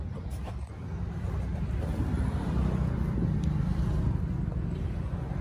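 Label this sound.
engine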